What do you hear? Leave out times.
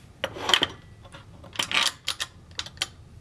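Metal holding tabs of a soundbar wall-mounting bracket being slid and pressed into place against the soundbar by hand.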